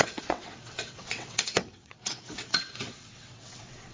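A handful of light clicks and knocks in the first two seconds, then a quieter stretch with a low steady hum.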